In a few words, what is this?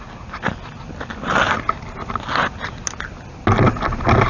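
ice crunching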